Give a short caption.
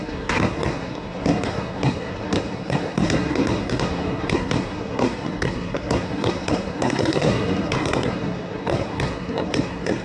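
A long, rapid barrage of Ligurian mortaletti, small black-powder mortars fired one after another in sequence.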